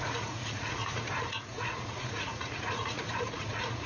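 Peas frying in butter, sizzling steadily in a pot while a spoon stirs and scrapes them around. There is one sharp tap of the spoon about one and a half seconds in.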